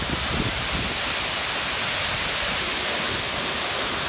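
Steady rush of a waterfall, about 25 metres high, plunging into the pool at its foot.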